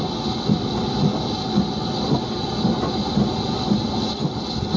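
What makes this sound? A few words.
steam locomotive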